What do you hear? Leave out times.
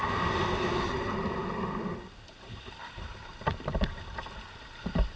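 Kayak paddle dipping and splashing in choppy water, with scattered sharp knocks of the paddle against the hull and some wind on the microphone.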